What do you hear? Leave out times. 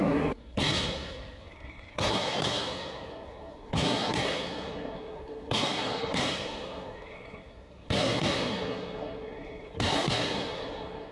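Winda Fireworks 'Broken Heart' 8-shot 200-gram cake firing its shots one after another.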